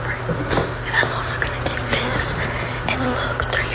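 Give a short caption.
Whispering close to the microphone.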